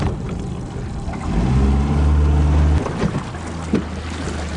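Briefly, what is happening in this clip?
A 70 hp outboard motor running steadily at low speed.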